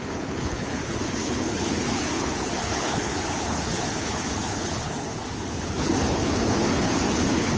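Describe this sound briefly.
Ocean surf breaking on a sandy beach.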